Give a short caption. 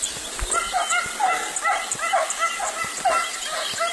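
Hunting hounds baying on a hare's trail.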